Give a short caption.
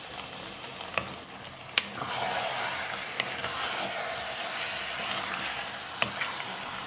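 Spinach and beef tripe stew sizzling and crackling steadily in an open pot.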